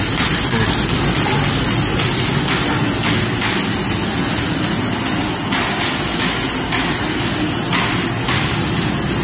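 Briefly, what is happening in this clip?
Steady mechanical running noise from an automatic pallet stretch wrapping machine.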